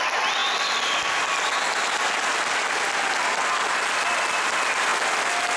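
A large audience applauding steadily, a dense wash of clapping across the whole hall, with a few faint calls or whistles rising over it.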